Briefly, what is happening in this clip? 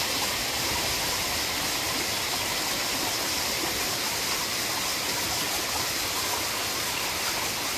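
Steady rushing of shallow water along a stony seashore, an even hiss with no distinct wave breaks.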